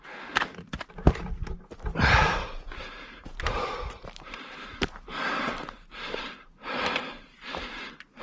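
Heavy breathing of a hiker climbing a steep slope, a hard breath about once a second, with a few footsteps crunching on loose rock.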